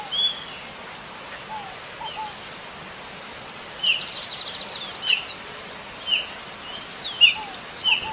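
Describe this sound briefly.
Maritacas (small Brazilian parrots) calling outdoors, giving clusters of short, high, falling calls with quieter gaps between. Under them run a steady high whine and a softer, lower call that repeats throughout.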